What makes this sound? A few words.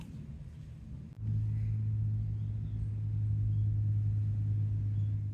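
hum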